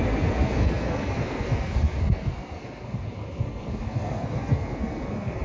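Ocean surf washing onto a sandy beach, with wind buffeting the microphone and one sharp wind thump a little over two seconds in.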